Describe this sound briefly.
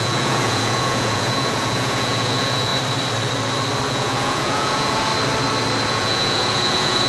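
Southern Pacific diesel freight locomotives passing close by, their engines running steadily under power as the westbound train departs.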